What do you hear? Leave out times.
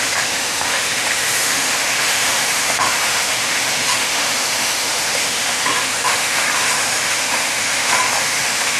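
Whole mackerel frying in hot oil in a wok: a steady sizzle and crackle, with occasional sharp pops and clicks spread through it.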